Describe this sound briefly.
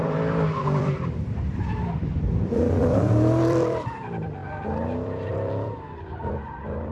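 Stock S197 Ford Mustang GT's 4.6-litre three-valve V8 revving up and down repeatedly as the car drifts, its tyres squealing and skidding.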